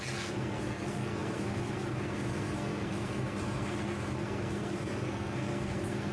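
Steady low mechanical hum of room tone, with a few constant pitched tones, like a running fan or air-conditioning unit.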